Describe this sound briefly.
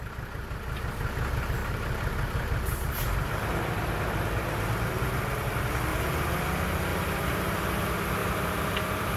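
Heavy diesel engine of earthmoving machinery working.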